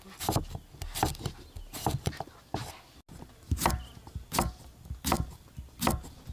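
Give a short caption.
A cleaver slicing cucumbers on a thick round wooden chopping board.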